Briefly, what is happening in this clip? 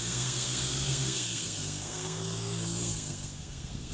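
Pit bike engine running as the bike laps a dirt track, its note rising and falling with the throttle.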